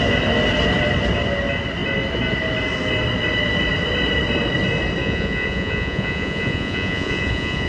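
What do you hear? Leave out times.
Long Island Rail Road M7 electric multiple-unit train passing at speed, its wheels and running gear rumbling.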